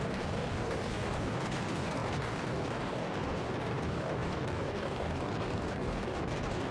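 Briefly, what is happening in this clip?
Space Shuttle Discovery's rocket boosters and main engines during ascent: a steady rushing roar with crackling through it.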